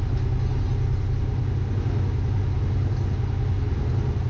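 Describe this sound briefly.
Off-road vehicle engine idling steadily with a deep, even low rumble and no revving.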